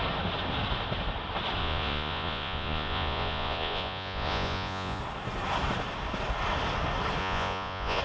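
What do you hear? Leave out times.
A train running at speed, heard from aboard: a steady rumble with the wheels clacking over rail joints.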